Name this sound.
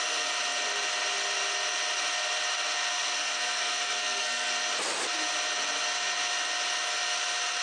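milling machine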